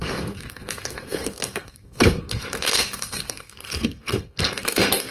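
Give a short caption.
Hands kneading, squeezing and folding a large lump of thick slime, giving an irregular run of sharp clicks and pops as it is pressed.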